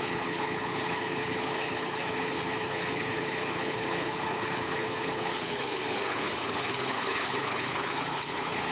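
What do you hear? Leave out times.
AGRIDON 14 hp wood chipper's engine running steadily at high speed while dry stalks are chipped.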